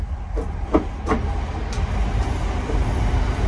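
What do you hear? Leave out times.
Short metallic clicks and knocks as a cranked hand tap wrench is lifted off a tap held in a bench vise.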